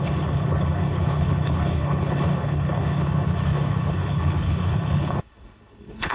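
Steady low background rumble that cuts off about five and a half seconds in, followed by a brief double click near the end.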